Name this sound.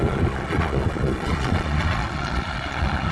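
baler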